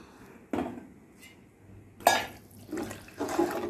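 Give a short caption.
Metal ladle stirring vegetable masala in an aluminium pot on a gas stove.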